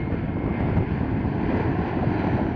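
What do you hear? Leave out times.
Boeing 767-300ER's twin turbofan engines at takeoff thrust during the takeoff roll.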